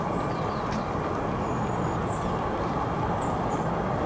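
Steady low outdoor rumble, with faint high bird chirps now and then.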